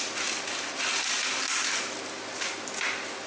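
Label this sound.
food handling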